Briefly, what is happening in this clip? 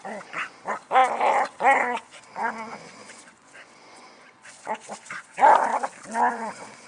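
Border collie giving many short, quick barks and whines.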